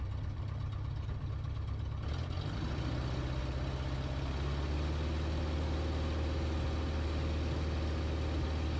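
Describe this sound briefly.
Single-engine light aircraft's piston engine and propeller running steadily while taxiing.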